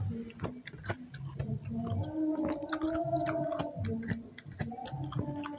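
Close-up chewing of a mouthful of rice and sambal goreng pete, with many small wet mouth clicks and smacks. A low hum sounds around the middle.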